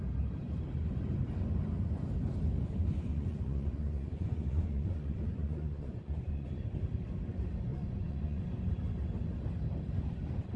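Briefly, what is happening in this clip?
Freight cars of a BNSF manifest train (tank cars, boxcars, covered hoppers) rolling past: a steady low rumble of steel wheels on the rails.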